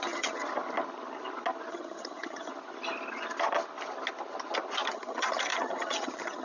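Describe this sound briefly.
Scattered small clicks and taps of handling a soldering iron, wires and pliers while soldering a wire onto a battery terminal, over a faint steady hum.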